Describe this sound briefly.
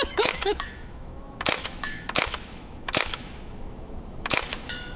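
A CO2-powered full-auto BB-gun replica of a Thompson submachine gun firing short, rapid bursts and single shots, a dozen or so strings of sharp pops with a ringing tone in several of them.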